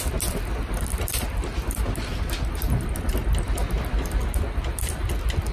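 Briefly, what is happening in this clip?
Binchotan charcoal crackling as it heats and catches: irregular sharp pops and ticks, a few louder than the rest, over a low steady rumble.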